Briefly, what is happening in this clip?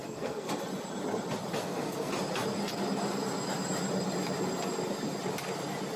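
Passenger train running on the rails, heard through an open coach door: a steady rumble with scattered clicks of wheels over rail joints and a faint high wheel squeal.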